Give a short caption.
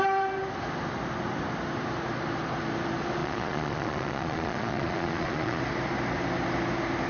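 Small diesel shunting locomotive running as it approaches and passes, getting louder as it nears.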